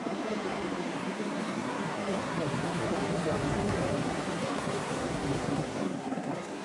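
Steady rushing background noise, like wind on the microphone, with a low rumble swelling about halfway through.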